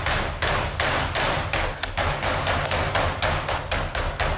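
Smooth face of a metal meat mallet pounding a boneless turkey breast through plastic wrap on a cutting board: a steady run of quick thuds, about four a second, flattening the meat to an even thickness.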